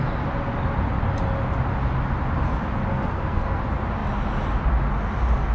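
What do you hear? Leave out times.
Steady background rumble and hiss, with a couple of faint clicks.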